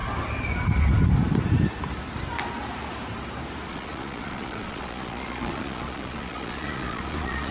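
Steady low outdoor rumble, louder for about a second starting half a second in, with two faint sharp clicks soon after.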